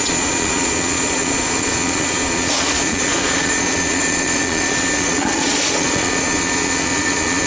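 Steady electrical mains hum with faint high-pitched whine tones from powered bench test equipment, with a couple of soft brief rustles about two and a half and five and a half seconds in.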